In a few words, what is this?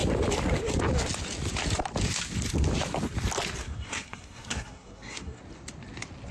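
shotgun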